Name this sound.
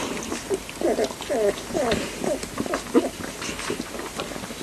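puppy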